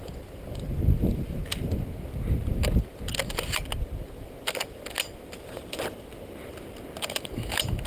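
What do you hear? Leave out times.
Footsteps through dry tall grass and brush, with stems rustling and snapping against legs and gear, and low rumbles of wind or handling on the microphone.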